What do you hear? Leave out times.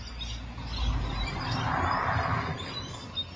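Wild birds calling across three edited stretches. First comes busy chirping and twittering.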